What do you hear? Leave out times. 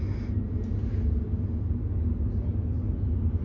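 Steady low rumble inside a Siemens Nexas electric train carriage at a station stop.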